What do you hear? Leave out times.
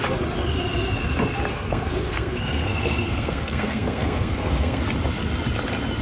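A pot of vegetable soup simmering, with a metal ladle stirring it and knocking against the aluminium pot a few times, the sharpest knock late on.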